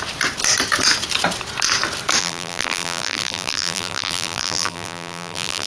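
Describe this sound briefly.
Rapid, irregular clicking and tapping as a hand puppet and a kitten scuffle on a wooden floor.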